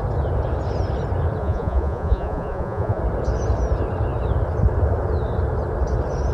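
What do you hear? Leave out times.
Steady outdoor ambience, a low rumble and hiss.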